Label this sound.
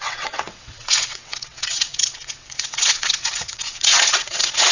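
card pack wrapper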